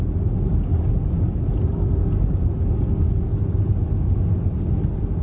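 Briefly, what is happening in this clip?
Airbus A321 landing rollout heard inside the cabin: a loud, steady rumble of the wheels on the runway and the engines.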